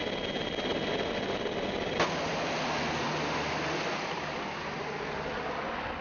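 Black Hawk helicopter heard from inside the cabin in flight: a steady, loud rotor and turbine noise with a low hum, broken by one short sharp click about two seconds in.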